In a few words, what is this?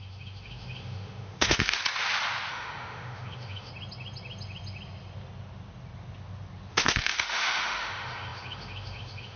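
rifle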